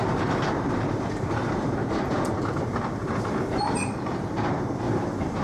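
Goods wagons and a brake van rolling past on jointed track, a steady rumble with the clickety-clack of wheels over the rail joints, fading as the last vehicle goes by near the end.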